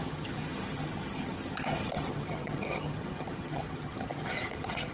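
Scattered light clicks and rustles of hands handling parts on top of a solder paste mixer that is switched off, with a few sharper clicks about two seconds in and again near the end.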